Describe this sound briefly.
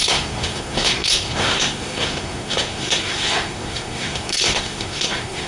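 Irregular small metallic clicks and clinks as a scope mount is fitted and clamped onto the Picatinny rail of a Byrna TCR launcher.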